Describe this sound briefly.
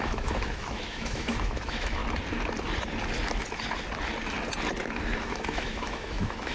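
Scott Spark RC mountain bike ridden on a trail: tyres rolling over dirt and stones.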